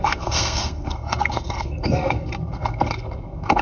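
Screwdriver tip faintly scraping and clicking in a blocked sunroof drain outlet as it prods out packed gunk and debris, with a sharper click near the end.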